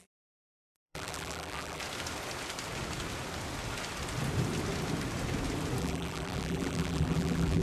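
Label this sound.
rain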